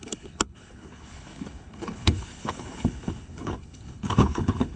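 Fishing kayak under way on calm water: irregular low knocks and thumps from the hull and gear over a light steady hiss, loudest in a cluster near the end.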